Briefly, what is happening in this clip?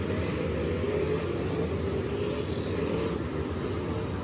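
A pack of figure-8 race cars running flat out, their engines rising and falling in pitch as the cars accelerate and lift past, loud and continuous.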